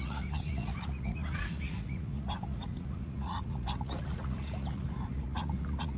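Scattered short animal calls over a steady low hum.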